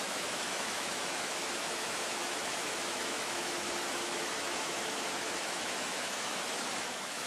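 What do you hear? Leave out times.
White water of the Mallnitzbach, a mountain stream, rushing over boulders and down waterfalls.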